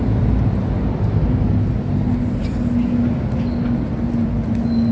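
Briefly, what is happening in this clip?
Steady city road traffic: cars and buses running.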